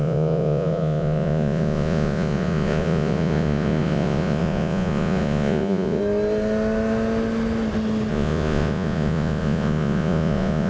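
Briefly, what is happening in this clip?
Sport motorcycle engine running at road speed, its pitch slowly rising and falling several times as the throttle is rolled on and off. Steady wind rush sits underneath.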